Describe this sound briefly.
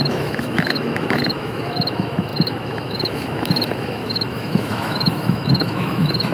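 Insects chirping steadily outdoors.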